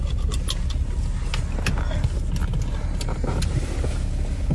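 Cabin noise of a 1992 BMW E32 750iL V12 under way: a steady low rumble from the car and road, with a scattering of sharp clicks and small knocks.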